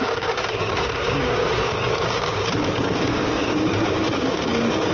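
Countertop blender with a glass jar running steadily, blending a smoothie of fruit and leafy greens.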